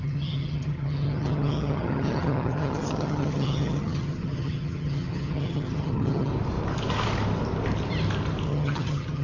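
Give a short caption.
Steady low rumble of road traffic crossing the concrete bridge overhead.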